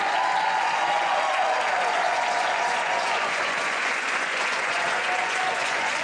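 Audience applauding steadily for a dance team's bow, with a few long whoops and cheers over the clapping.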